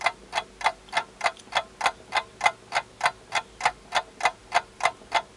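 Steady, rapid mechanical ticking, about three ticks a second, with the ticks alternating slightly in strength like a tick-tock.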